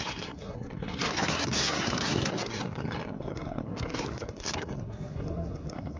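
Wind buffeting the phone's microphone: a loud, rumbling rush, strongest from about a half to three seconds in.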